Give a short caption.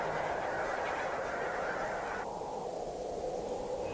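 A flock of geese calling as they take flight.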